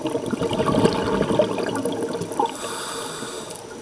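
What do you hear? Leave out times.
Scuba diver breathing through a regulator underwater.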